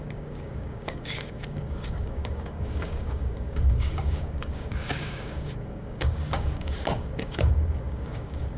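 Hands opening Panini Prizm basketball cello packs and flipping through the cards: soft plastic wrapper crinkling and light card snaps, with a few sharper taps between about five and a half and seven and a half seconds in.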